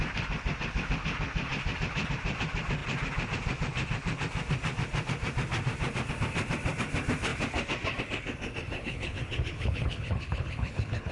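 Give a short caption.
Steam train running, with rail clatter.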